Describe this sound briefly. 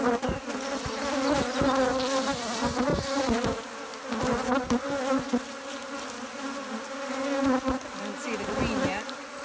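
Swarm of honeybees buzzing around an opened hive as frames of comb are lifted out, a loud steady hum with a low pitch, broken by frequent short knocks and bumps.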